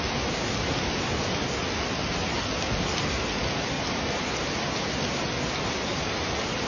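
Heavy rain and a floodwater torrent rushing down a street, a steady loud rush of water.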